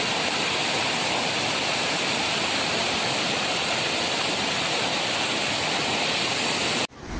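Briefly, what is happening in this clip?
Loud, steady rush of a torrent of muddy floodwater pouring over rocks.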